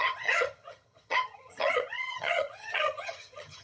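Phu Quoc Ridgeback puppies yipping and whining: a run of short high calls that rise and fall in pitch, most of them about two to three seconds in.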